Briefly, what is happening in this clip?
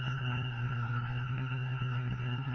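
Quadcopter's electric motors and propellers buzzing steadily, heard from the camera mounted on the craft: a loud low hum with a higher whine on top whose pitch wavers slightly.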